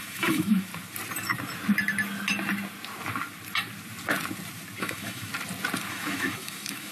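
Cutlery clinking on plates and dishes at a table during a meal: scattered light taps and clinks, faint throughout.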